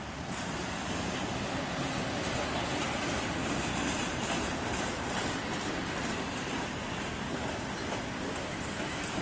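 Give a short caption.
Freight train cars rolling past at steady speed, their wheels clattering over the rail joints with a constant rumble and hiss.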